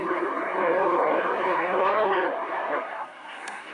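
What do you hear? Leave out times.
F-16 fighter jet's engine noise as it flies overhead: a loud, steady rushing sound.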